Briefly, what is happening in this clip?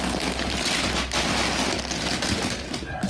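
Masking paper and tape crinkling and rustling as they are pressed and smoothed by hand over a motorcycle helmet.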